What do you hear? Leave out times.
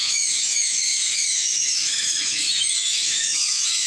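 A large flock of budgerigars chattering, many birds chirping at once in a steady, high-pitched din.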